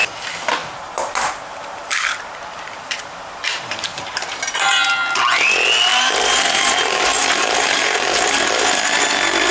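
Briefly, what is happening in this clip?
Electric hand mixer beating eggs one at a time into creamed butter and sweetener in a stainless steel bowl.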